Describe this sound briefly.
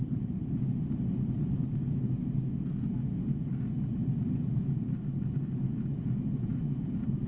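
Steady low roar inside the cabin of an Airbus A340-600 climbing after takeoff: its four Rolls-Royce Trent 500 engines at climb power, mixed with the rush of air past the fuselage.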